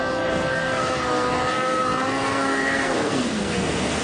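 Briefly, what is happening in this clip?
Snowmobile engines at high revs.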